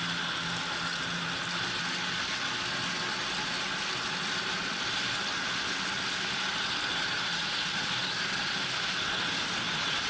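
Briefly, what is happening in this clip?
Snowmobile engine heard from the rider's seat, pulling away from a standstill.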